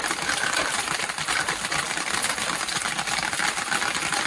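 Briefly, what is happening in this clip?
A nut driver working the screw on an air-conditioner condensing unit's run-capacitor strap: a few sharp metal clicks over a steady hiss.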